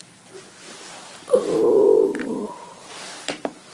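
A person's growl, rough and about a second long, starting about one and a half seconds in. Then a couple of sharp knocks of a plastic action figure on a wooden floor near the end.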